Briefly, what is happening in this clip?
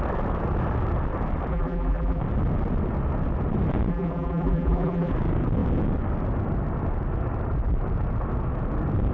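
Loud, steady wind buffeting on the microphone mixed with engine and road noise from a moving vehicle, without a break.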